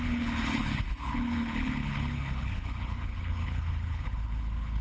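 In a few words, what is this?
motorcycle engine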